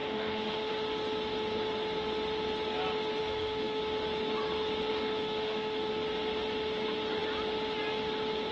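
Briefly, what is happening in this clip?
A steady hum over indistinct background voices.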